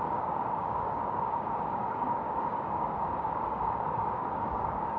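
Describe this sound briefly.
Tall mountain waterfall plunging onto rocks, with the stream below cascading over boulders: a steady, unbroken rush of water.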